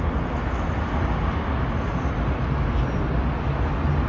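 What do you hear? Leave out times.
Steady rumble of dense, slow-moving road traffic on a multi-lane highway.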